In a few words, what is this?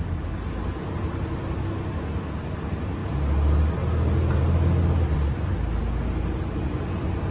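traffic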